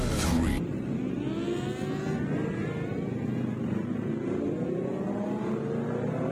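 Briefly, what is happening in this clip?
Several sport motorcycles revving and accelerating, their engine notes rising in pitch again and again.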